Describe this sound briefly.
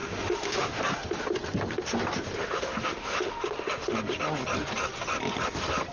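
Hog dogs panting in a quick, even rhythm of breaths.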